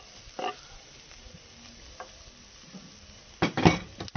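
Chopped onion and garlic sizzling faintly in oil in an electric rice cooker's non-stick inner pot as they sauté. A metal ladle stirs them, scraping and knocking against the pot in a quick cluster of loud strokes about three and a half seconds in.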